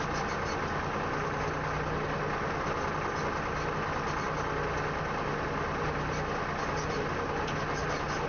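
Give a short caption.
Torpedo TD 55 tractor's diesel engine running steadily as the tractor drives in four-wheel drive through wet snow.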